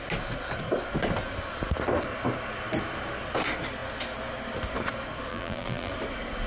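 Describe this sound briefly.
Scattered light clicks, knocks and rustles from a phone being handled and moved around while filming, with no steady sound under them.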